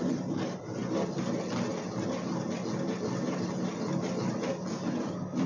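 Wooden spoon stirring a thick soap mixture in a pot, scraping and knocking irregularly against the sides, over a steady low hum.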